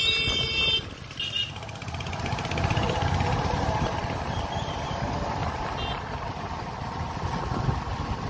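Vehicle horn honking loudly for about a second just after the start, then again briefly a moment later, over the steady running of motorcycle engines and wind rush while riding.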